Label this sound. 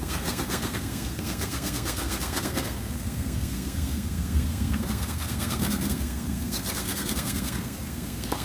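colored pencil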